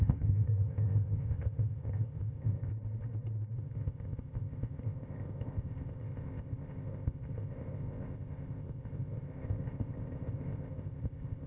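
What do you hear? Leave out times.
Loud, steady low rumble of road vibration and wind picked up by a handlebar-mounted GoPro Hero 2 in its housing while a bicycle is ridden along a street.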